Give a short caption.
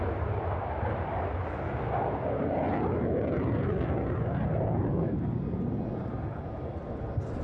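A Royal Danish Air Force F-16AM's single Pratt & Whitney F100 turbofan running in full afterburner on take-off and climb-out.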